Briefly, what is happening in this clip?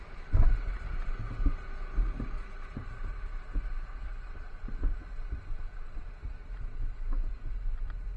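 Irregular low thumps and rumble from wind and handling on an outdoor camera microphone.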